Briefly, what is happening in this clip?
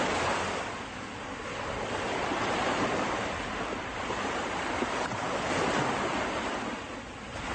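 Small ocean waves breaking and washing up a sandy beach.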